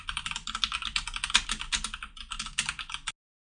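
Fast typing on a computer keyboard, a dense run of key clicks that stops about three seconds in, then a short flurry of keystrokes near the end.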